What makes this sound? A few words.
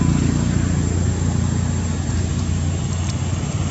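vehicle engine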